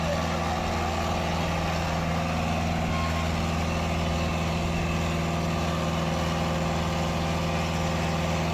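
HMT 6522 tractor's diesel engine running at a steady speed under heavy load as it hauls a loaded trolley.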